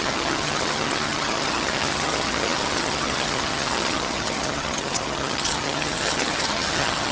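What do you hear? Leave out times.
Creek water rushing steadily, with a few faint clicks.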